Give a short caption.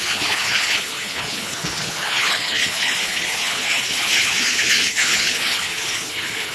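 Numatic Henry Xtra canister vacuum cleaner running, its hose nozzle sucking small debris off a carpet.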